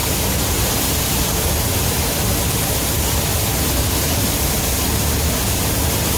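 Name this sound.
spray gun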